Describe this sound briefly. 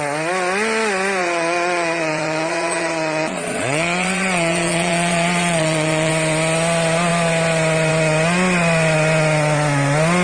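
Stihl MS 462 two-stroke chainsaw cutting through a log at full throttle. The engine pitch sags each time the chain bites into the wood and rises again as it frees up, several times over.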